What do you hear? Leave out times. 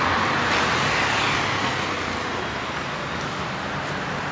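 Steady road noise in traffic on a rain-wet road: an even hiss of tyres on wet asphalt.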